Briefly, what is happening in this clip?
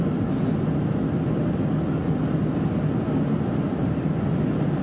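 Steady cabin roar of a Boeing 747-400 at cruise, heard from a window seat over the wing. It is a constant, deep rush of engine noise from its General Electric turbofans and air streaming past the fuselage, with a faint high whine above it.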